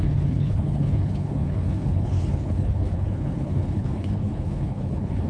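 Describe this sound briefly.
Diesel engines of the passenger ferry Pintas Luxury 1, a steady low drone and rumble as the ferry moves slowly past close by.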